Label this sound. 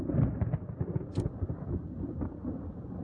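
thunder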